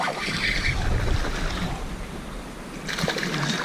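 Small bass hooked on light tackle, splashing and thrashing at the water's surface about two and a half seconds in, after a stretch of rustling handling noise.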